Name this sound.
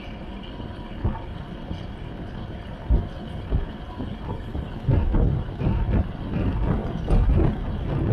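wind noise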